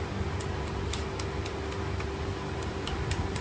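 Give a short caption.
Steady background hum and din with scattered light clicks, as a knife cuts melon into chunks against a gloved hand and the pieces drop into a steel bowl.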